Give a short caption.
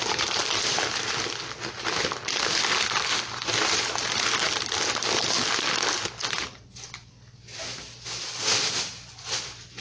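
Newspaper crinkling and rustling as leafy greens are wrapped in it, in spells broken by short pauses.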